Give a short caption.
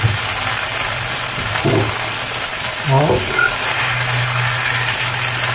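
Chicken and vegetables in sauce sizzling in a nonstick frying pan over a gas flame.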